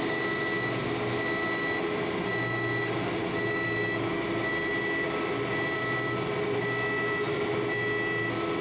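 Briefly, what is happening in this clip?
Articulating boom lift raising its work platform: its drive hums steadily while the motion alarm beeps at an even pace.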